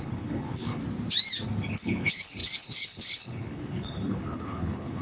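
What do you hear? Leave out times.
Olive-backed sunbird (sogon) calling: sharp, very high chirps.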